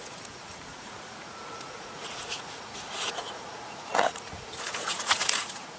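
Dry curled wood shavings rustling and crunching as they are gathered by hand and pushed onto a small flame. A few light crackles come from about two seconds in, with the loudest crunches around four seconds and again near five seconds.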